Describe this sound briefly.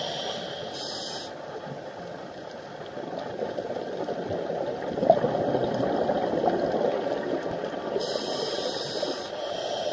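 Scuba diver breathing through a regulator underwater.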